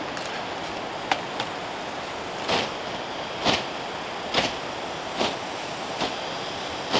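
A hand tool striking, in a steady series about one blow a second beginning a few seconds in, preceded by a couple of lighter clicks, over a steady hiss.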